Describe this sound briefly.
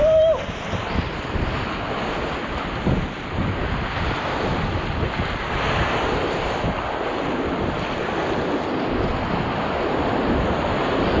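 Whitewater rapids rushing and splashing around an inflatable packraft close to the microphone, with wind noise on the microphone.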